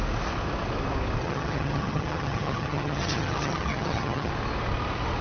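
Steady roar of city street traffic at a busy intersection, with a couple of brief hisses a little past halfway.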